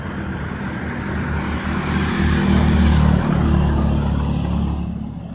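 A road vehicle passing close by on the bridge. Engine and tyre noise builds to a peak around the middle and fades away near the end.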